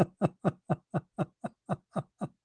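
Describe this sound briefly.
A man laughing.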